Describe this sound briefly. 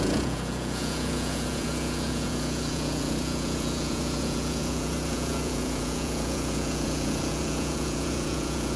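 The gas engine of a Woodland Mills portable bandsaw mill runs steadily at low speed.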